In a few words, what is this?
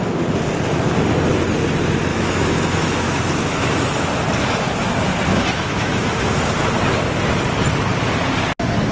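traffic and water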